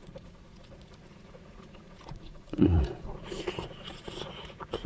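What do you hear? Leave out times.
Close-miked chewing and mouth sounds of a person eating rice and side dishes by hand: many small, wet clicks and crunches.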